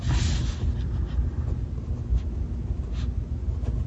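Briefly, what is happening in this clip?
Coloured pencil scratching faintly and steadily on paper as an area is shaded in, with a few soft taps along the way.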